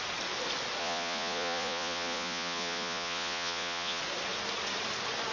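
Heavy rain with hail pouring down in a steady hiss, with a few sharp ticks of hailstones striking about three and a half seconds in and again near the end.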